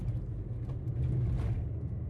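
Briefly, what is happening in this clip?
Steady low rumble of a car driving at speed on a highway, heard from inside the cabin, with a few brief thuds.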